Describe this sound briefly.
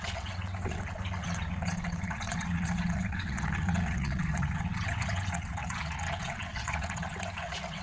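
Small tiered tabletop fountain: water trickling steadily from its spout into the basins below.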